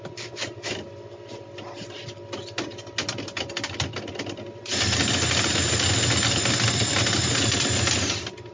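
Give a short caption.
A rotary chimney brush on flexible rods, driven by a cordless drill, scraping and rattling against the soot-lined walls of a metal stovepipe. A few faint clicks come first.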